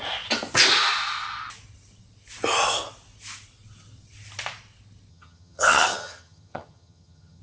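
A man's loud breathy exhales and gasps, several in a row, the loudest starting about half a second in and trailing off over a second, with a few faint clicks between them.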